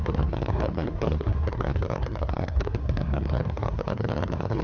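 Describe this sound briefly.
Aerial fireworks display: a dense run of overlapping bangs and crackles over a steady low rumble.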